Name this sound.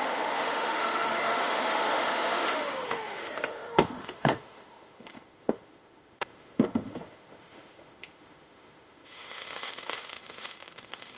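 heat gun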